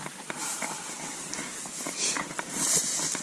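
Footsteps crunching and rustling through dry brush and grass, an irregular run of crackles and snaps.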